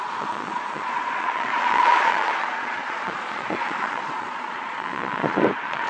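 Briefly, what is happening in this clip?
Car on the move.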